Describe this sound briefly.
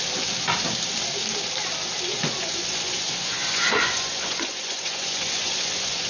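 Sausages frying in butter in a large skillet, a steady sizzling hiss, with a few sharp clicks along the way.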